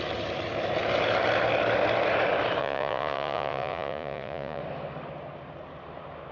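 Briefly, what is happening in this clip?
Radial-engined vintage warbirds flying past.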